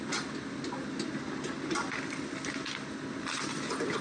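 Hitachi crawler excavator's diesel engine running steadily, with scattered sharp clacks of stone as the bucket works the rocky ground. The loudest clack comes about three and a half seconds in.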